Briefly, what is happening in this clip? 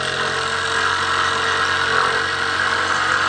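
Proxxon SS 230/E mini jig saw running steadily with its reciprocating blade sawing through a thin sheet, cutting out an internal opening begun from a drilled hole.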